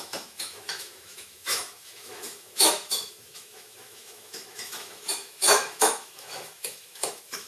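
Scattered short knocks and clinks of kitchen handling, such as a spoon against a ceramic bowl and things set down on a counter, at irregular moments with the loudest about two and a half and five and a half seconds in.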